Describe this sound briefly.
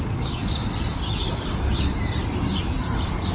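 Birds chirping and singing throughout.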